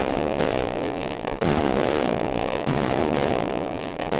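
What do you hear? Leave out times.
Aerial fireworks display.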